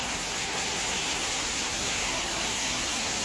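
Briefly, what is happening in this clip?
Steady, even rush of falling water from a waterfall.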